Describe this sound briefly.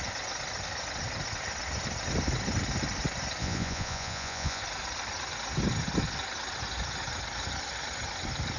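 Scania R480 truck's six-cylinder diesel engine idling steadily, with wind gusting and buffeting on the microphone.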